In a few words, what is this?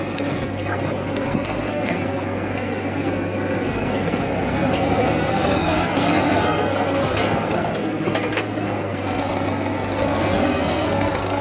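tractor engine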